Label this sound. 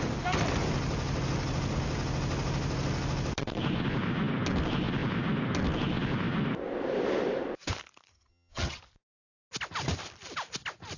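gunfire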